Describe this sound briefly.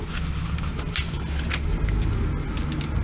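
Glossy catalogue pages being handled and turned by hand: quiet rustles and crackles of paper.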